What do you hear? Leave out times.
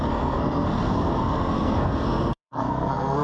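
Trail bike engine running steadily.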